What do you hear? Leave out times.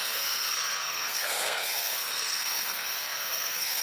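Handheld butane gas torch running with a steady loud hiss as it heats a metal ball in a bowl of corn kernels.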